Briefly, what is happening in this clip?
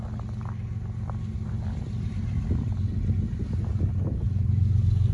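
GE ES44AC diesel-electric locomotive, with a GEVO-12 engine, leading an intermodal freight train on approach.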